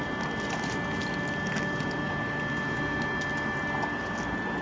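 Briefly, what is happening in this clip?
Footsteps crunching on gravel as a 5-inch gauge model steam locomotive (German BR 50) is pushed by hand along the track, its wheels rolling on the rails. Under it runs a steady hiss with a faint high whine.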